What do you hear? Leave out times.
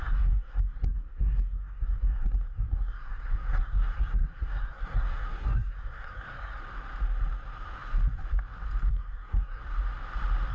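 Downhill mountain bike rattling and knocking over rough dirt trail at speed, under a constant wind rumble on the microphone.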